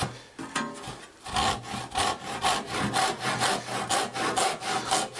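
Western handsaw ripping through pine, resawing a thin veneer from the end of a board held in a vise. A few light strokes at first, then about one and a half seconds in steady rasping back-and-forth strokes, roughly three to four a second.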